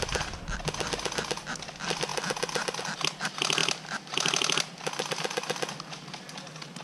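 Airsoft electric guns firing automatic in several short bursts of rapid, even clicks, the loudest burst at the start.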